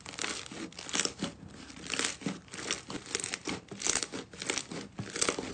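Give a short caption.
Hands squeezing, kneading and pulling apart soft slime, making a busy run of small crackles and pops as air pockets burst.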